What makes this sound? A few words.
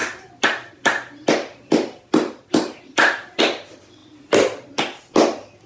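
hand clapping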